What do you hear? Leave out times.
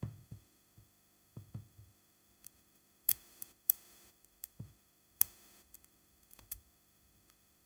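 Lock pick and tension wrench working the pin tumblers of a brass padlock: irregular sharp metallic clicks and ticks as the pick moves the pins.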